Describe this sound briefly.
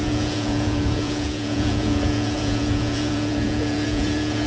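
Motorboat engine running steadily at speed, a constant drone under the rush of water along the hull, with wind buffeting the microphone.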